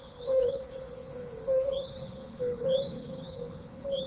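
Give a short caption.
Swamp wildlife chorus.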